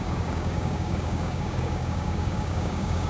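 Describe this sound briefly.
Single-engine light aircraft's piston engine and propeller droning steadily, heard inside the cockpit during the approach to landing.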